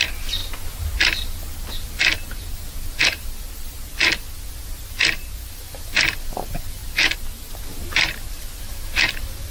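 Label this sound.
pocket watch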